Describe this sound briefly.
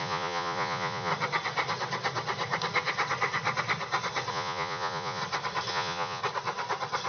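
Narrow-gauge steam locomotive pulling its train away, its exhaust beating in a rapid, even rhythm.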